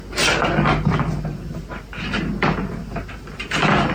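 Plastic ball-track cat toy rattling and knocking on a wooden floor as kittens bat and climb on it, in irregular bursts with the loudest clatter near the end.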